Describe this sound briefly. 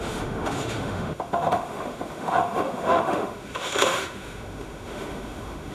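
A pencil scratching along plastic drawing stencils on a walnut board, with the stencils scraping and rubbing as they are shifted.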